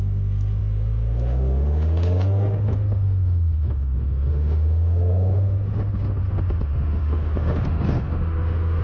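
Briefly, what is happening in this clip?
Toyota GR86's 2.4-litre flat-four engine running through a Cobra aftermarket exhaust under way.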